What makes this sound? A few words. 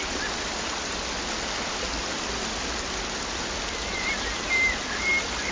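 outdoor ambience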